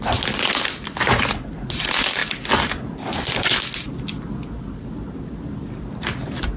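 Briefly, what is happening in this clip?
Soft purple slime being stretched and squeezed by hand, making a string of short squishes in two bouts.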